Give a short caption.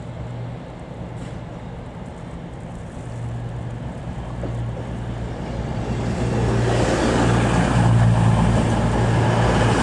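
A four-coach Class 220 Voyager diesel multiple unit running in, its underfloor Cummins diesel engines humming steadily.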